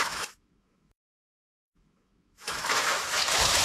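Lego model being demolished: a loud rushing crash of plastic bricks that cuts off abruptly about half a second in. After a second of dead silence the same crash builds up again, as the clip loops.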